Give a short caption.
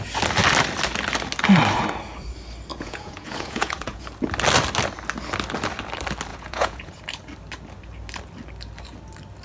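Lay's Nashville Hot Chicken potato chips crunching as they are bitten and chewed.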